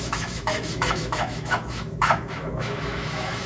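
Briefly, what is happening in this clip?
Felt-tip marker rubbing on paper in quick back-and-forth strokes as an area is coloured in, with a few short pauses.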